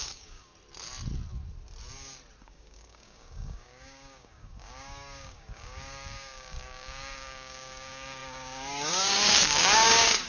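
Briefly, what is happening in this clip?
The 23cc two-stroke gas engine of an RC Bigfoot monster truck with a DDM tuned pipe, revving up and down over and over as the truck drives through snow.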